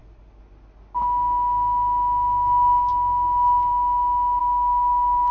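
A steady pure test tone of about 1 kHz, played through a Quad 44 amplifier, cuts in abruptly about half a second in after near silence with only a low mains hum. A few faint ticks sound over the tone.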